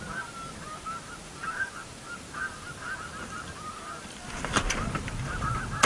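A flock of snow geese calls in the distance with a steady high chatter of honks. Near the end, two loud, sharp shotgun blasts come about half a second apart.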